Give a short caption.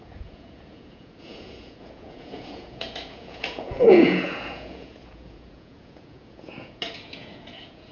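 A few sharp clicks of a metal snake hook against floor tiles as a bath mat is shifted.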